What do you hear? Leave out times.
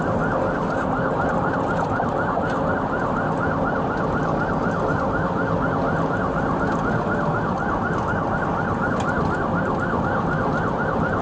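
Emergency siren cycling in a fast, steady yelp.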